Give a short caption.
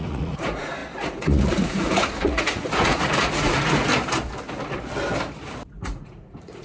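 Clattering and knocking handling noises that stop abruptly.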